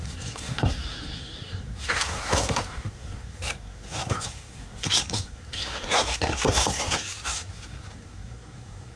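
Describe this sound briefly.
Paper being handled for a journal page, rustling and crinkling in several short bursts, with a couple of light clicks.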